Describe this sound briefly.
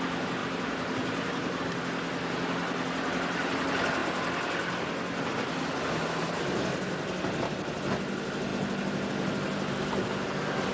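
A car's engine running steadily under an even road and wind noise, its low hum shifting pitch a little a few times.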